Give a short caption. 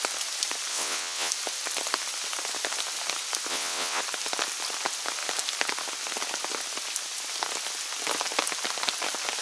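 Steady rain falling, a dense patter of many close drops without a break.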